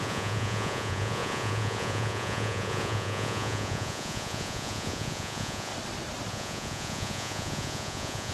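Steady rush of churning river water along a moving ship's hull, with a strong steady low hum that cuts off suddenly about three and a half seconds in, leaving the water rush and a little wind on its own.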